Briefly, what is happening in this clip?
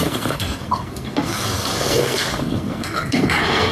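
Eating noises from noodles being slurped.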